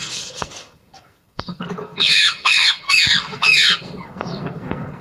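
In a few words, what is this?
parakeet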